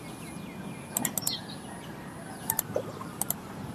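Computer mouse clicking in short clusters over quiet room tone: three quick clicks a little over a second in, then two pairs of clicks near the three-second mark and about half a second later.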